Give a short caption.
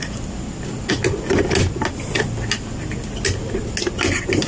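Irregular small clicks and light taps of hands handling an opened LCD TV's circuit boards, pushing a plastic wire-harness connector into the power supply board before testing the set.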